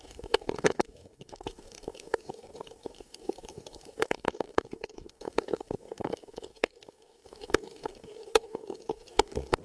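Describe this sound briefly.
Underwater sound picked up by a camera in its waterproof housing while snorkeling over a coral reef. Many irregular sharp clicks and crackles sound over a muffled, rumbling water hiss.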